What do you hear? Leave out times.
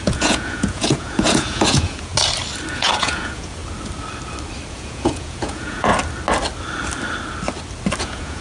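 A small metal spoon scraping and tapping as it spreads wet Sculptamold paste over plaster cloth: faint, irregular scrapes and clicks.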